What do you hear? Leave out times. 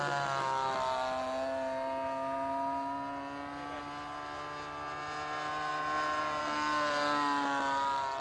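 A quarter-scale Yak 54 RC plane's CRRC Pro GF26i 26cc single-cylinder two-stroke petrol engine running in flight. Its note rises and falls in pitch and loudness several times as the plane manoeuvres overhead.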